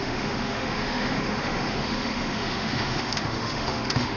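Hobart V1401 140-quart commercial floor mixer running steadily, its 5 hp three-phase motor and gear drive giving a constant low hum.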